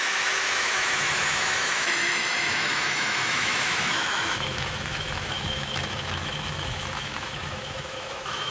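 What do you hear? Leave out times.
Small power tool spinning a wire brush wheel against a rusty lock's steel plate: a steady motor whir with wire scrubbing on metal.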